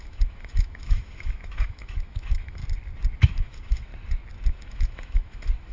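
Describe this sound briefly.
A runner's footfalls on snow, heard through a GoPro carried by the runner.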